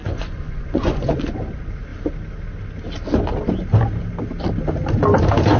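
Clothing rubbing against the microphone and scattered knocks as a man shifts wooden boards on a utility trailer's deck to get the ramps down, with a louder clatter of wood shortly before the end.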